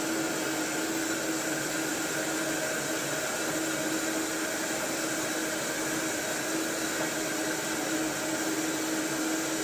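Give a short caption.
Vitamix blender motor running loud, blending soaked almonds and water into almond milk.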